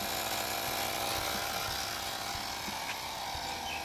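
Portable tyre inflator's small electric compressor running steadily as it pumps up a car tyre, fading in at the start.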